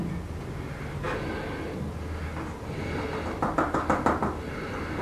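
Plastic bottle being handled and its plastic screw cap twisted on: a quick run of small clicks about three and a half seconds in, then a single sharper click about a second later.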